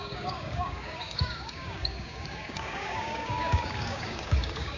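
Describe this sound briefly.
A basketball bouncing on a hardwood gym floor during a game, with the voices of players and spectators calling out across the court.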